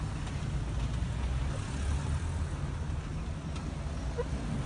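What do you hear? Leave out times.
Cars and a van driving past close by over a level crossing: steady engine and tyre rumble.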